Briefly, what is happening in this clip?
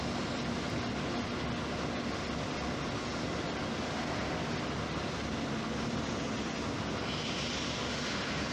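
Hypro vertical boring and turning mill running: a steady mechanical drone with a low hum, broken by short hisses a few times.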